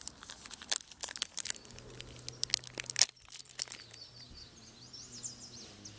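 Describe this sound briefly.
Plastic cheese wrapper crinkling and tearing as a folding knife slits it open and fingers peel it back, in irregular crackles of varying loudness.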